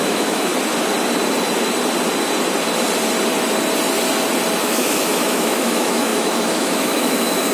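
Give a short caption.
Rubber profile extrusion and vulcanization line running: a loud, steady rushing machine noise with a thin high whine held throughout.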